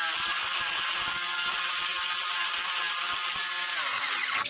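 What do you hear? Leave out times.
Homemade horizontal drill, a drill chuck spinning on a bicycle hub bearing, running steadily while its bit bores into a wooden block.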